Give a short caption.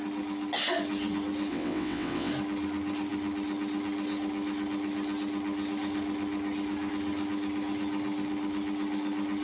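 Steady low machine hum.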